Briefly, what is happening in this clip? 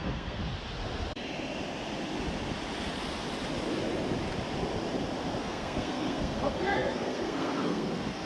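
Ocean surf washing in and breaking along the shore, with wind buffeting the microphone in a steady low rumble.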